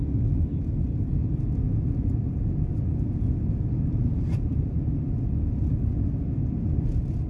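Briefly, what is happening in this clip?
Steady low rumble inside a jet airliner's cabin as the plane rolls along the ground, engines running.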